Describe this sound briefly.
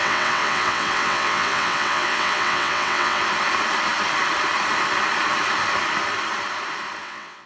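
Glass electric kettle with water at a rolling boil.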